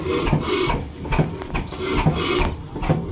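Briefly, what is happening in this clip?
Old stationary engine with a large flywheel being hand-cranked.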